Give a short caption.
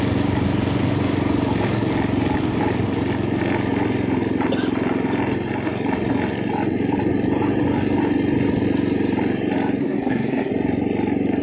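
TrailMaster MB200 mini bike's 196cc single-cylinder four-stroke engine running under way, its note holding fairly steady.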